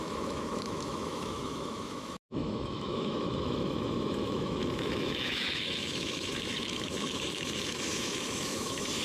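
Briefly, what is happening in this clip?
Battered crappie fillets frying in hot oil in a steel pan: a steady, dense sizzle.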